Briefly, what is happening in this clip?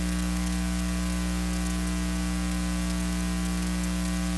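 Steady electrical mains hum with hiss and no other sound: the noise floor of a silent archival film transfer.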